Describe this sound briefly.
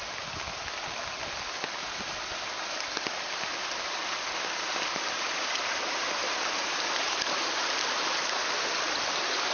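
Water from a burst ten-inch wooden water main rushing and splashing down an open dirt trench.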